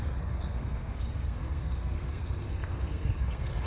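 Steady low rumble of wind on the microphone, with no distinct sound standing out.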